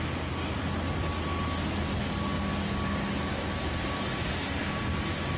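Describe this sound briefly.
Steady outdoor city ambience: a low mechanical hum with a faint steady high whine.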